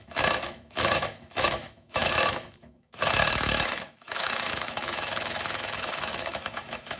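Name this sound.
ratchet wrench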